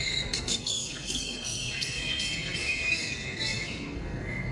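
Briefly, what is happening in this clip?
Birds calling: rapid trills, short chirps and runs of quick falling whistles from several birds, over a steady low background noise.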